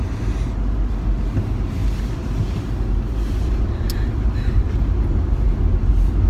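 Steady low rumble of a car driving, heard inside the cabin, with a sharp click about four seconds in and another near the end.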